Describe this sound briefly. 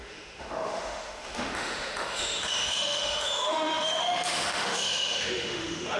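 Table tennis ball clicking off bats and table in rallies, echoing in a large sports hall, with voices around.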